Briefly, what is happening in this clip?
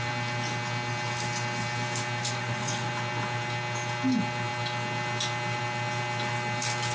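Steady low electrical mains hum.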